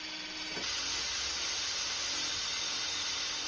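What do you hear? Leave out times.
Power drill spinning a brass wire wheel brush against the rusty metal frame of an old bubble level, scrubbing off rust. It is a steady motor whine with a scratchy hiss, and its pitch and tone change abruptly several times.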